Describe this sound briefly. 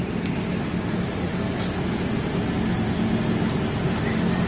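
Outdoor insect drone: a steady high-pitched buzz, with a few short rising chirps scattered through it.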